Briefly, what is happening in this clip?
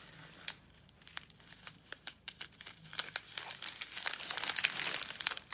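Small clear plastic packet of diamond-painting drills crinkling as it is handled and turned over in the fingers.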